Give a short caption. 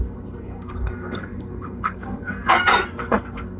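Hong Kong double-decker tram running, heard from on board: a steady low hum under frequent clicks and rattles.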